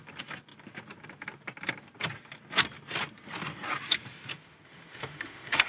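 Irregular clicks, taps and knocks of car interior trim parts being handled and fitted by hand, loudest about two and a half seconds in and near the end.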